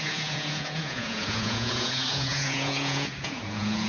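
Rally car's engine pulling hard at high revs as it accelerates away up the road, with a shift up a little over three seconds in that briefly cuts the sound and drops the pitch.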